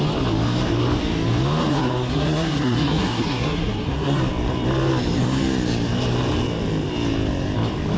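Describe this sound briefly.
Honda XL125S single-cylinder four-stroke engine revving hard under load as the bike is ridden round a dirt track, recorded on board. The note rises and falls repeatedly, with several sharp drops as the throttle is worked and gears change.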